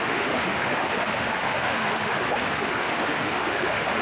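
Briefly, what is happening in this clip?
Steady rush of flowing water, even and unbroken.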